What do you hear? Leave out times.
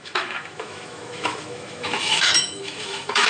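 Stainless steel rolling pin clinking and knocking against a steel plate as parotta dough is rolled out: a string of irregular sharp metallic taps, one with a brief ring.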